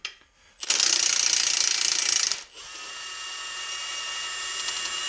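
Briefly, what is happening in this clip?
Cordless impact wrench on an engine motor mount bolt.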